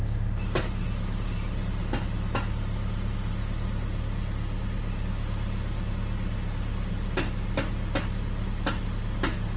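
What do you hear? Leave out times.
A telehandler's diesel engine idling steadily, with sharp hammer strikes in irregular groups as Tyvek house wrap is fastened to the wall.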